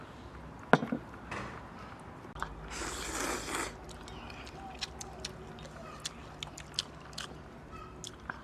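A man eating instant noodles: a long slurp about two and a half seconds in and another short one near the end, with small smacking and chewing clicks between.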